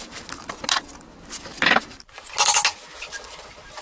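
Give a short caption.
A steel pricking iron being struck to punch stitching holes in leather.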